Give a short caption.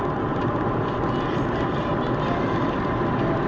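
Steady engine and tyre noise inside a moving car, picked up by its dashcam microphone while driving on a snowy road.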